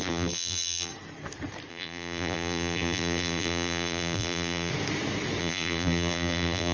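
Cumin seeds frying in hot mustard oil in a small kadai, sizzling steadily with scattered crackles and a brief loud hiss about half a second in.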